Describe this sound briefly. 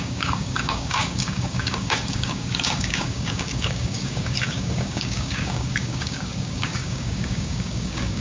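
Scottish terrier crunching dry kibble from a bowl.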